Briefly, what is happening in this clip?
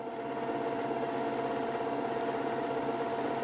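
A small motor running with an even mechanical whirring rattle that starts abruptly and holds a steady level and pitch.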